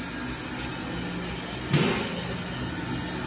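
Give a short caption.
Ribbon blender powder mixer running steadily, its motor driving the ribbon agitator through the powder in a low, even hum.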